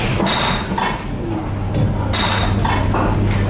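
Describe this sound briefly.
Light clatters and knocks of a fast-food meal being handled on a table: plastic tray, paper drink cup and cardboard burger box.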